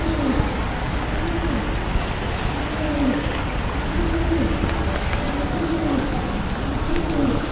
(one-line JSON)
{"title": "Quayside, Newcastle upon Tyne, United Kingdom - Quayside, Ouseburn", "date": "2019-10-13 15:39:00", "description": "Walking Festival of Sound\n13 October 2019\nPigeons under neath bridge, next to ouseburn river.", "latitude": "54.97", "longitude": "-1.59", "altitude": "9", "timezone": "Europe/London"}